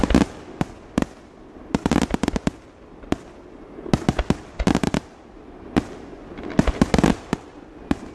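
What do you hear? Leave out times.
Aerial firework shells bursting in the sky: sharp bangs in irregular volleys.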